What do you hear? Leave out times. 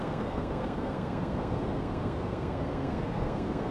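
Ocean surf breaking on a beach: a steady, even wash of noise that barely rises or falls.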